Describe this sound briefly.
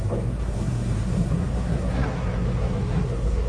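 Cat 320C excavator's diesel engine running steadily under load as the machine digs, swings and dumps, its note shifting slightly as the hydraulics work.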